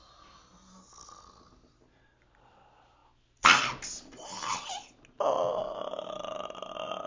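A man's wordless vocal reaction: a sharp, breathy outburst like a laugh or gasp about halfway in, then a long drawn-out exclamation held for about two and a half seconds.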